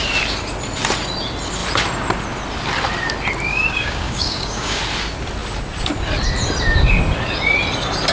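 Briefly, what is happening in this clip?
Small birds chirping and singing, many short rising and falling calls, over a steady outdoor hush.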